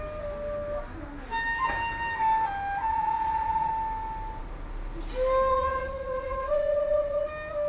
Beitou Hot Springs Museum, Taipei City - flute